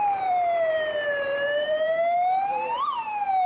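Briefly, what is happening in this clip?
Fire engine's siren wailing.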